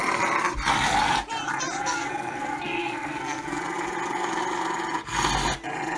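Rottweiler vocalizing in long, drawn-out protest while its nails are clipped, broken by short pauses about half a second in and a longer one near the end.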